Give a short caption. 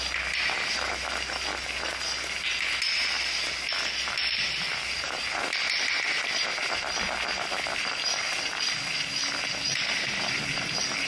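Abstract electroacoustic soundtrack: a dense crackle of short clicks and hiss.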